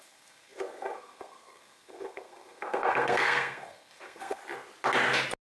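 Grey PVC pipe fittings handled and pushed together by hand: light plastic clicks and taps, then two louder bouts of plastic rubbing and scraping, the second cutting off abruptly.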